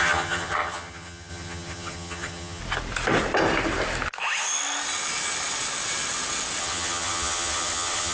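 A cordless circular saw is handled and set against a straight edge, with a few knocks. About four seconds in it runs steadily as it rips along the board, heard mostly as an even high whine and hiss.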